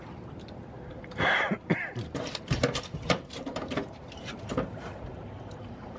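A brief rush of noise, then a run of quick knocks and slaps for about two and a half seconds: a freshly landed blue catfish flopping on the boat's deck.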